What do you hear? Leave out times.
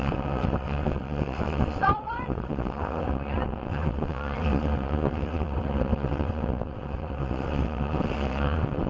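Outrigger boat's engine running steadily under way, with wind and water noise.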